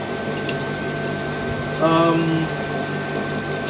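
Steady high-pitched whine over a low hum from a running IGBT half-bridge driver and its high-voltage transformer. About two seconds in, a short hummed voice sound lies over it.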